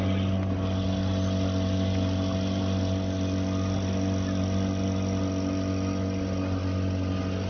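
A 25 hp Yamaha outboard motor running at a steady, even speed, pushing the boat along.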